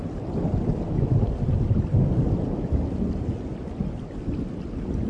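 Thunder rolling over steady rain, building from about the start to its loudest around halfway through, then easing off.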